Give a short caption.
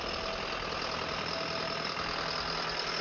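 John Deere loader tractor's diesel engine idling.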